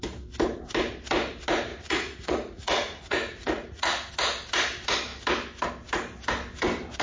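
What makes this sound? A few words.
hammer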